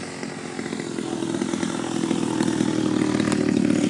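Single-cylinder two-stroke gas engine (DLE 55cc) of a giant-scale RC aerobatic plane buzzing at high revs, growing steadily louder as the plane comes in on a low pass.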